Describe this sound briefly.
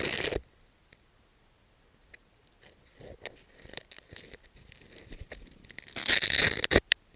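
Clothing or a hand rubbing and scraping over the camera microphone.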